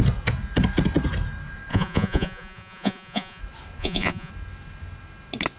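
Computer keyboard typing: a quick run of keystrokes for about three seconds as a password is entered, then a few scattered taps and two louder, sharper clicks of a mouse button.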